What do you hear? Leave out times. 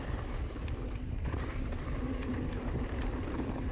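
Sound of a ride in motion: wind rumbling on the microphone over a steady hum, with scattered light rattles and clicks.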